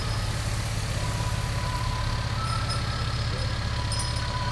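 A motor vehicle engine idling, a steady low rumble.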